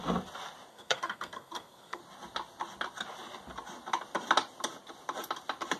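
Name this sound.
hose clamp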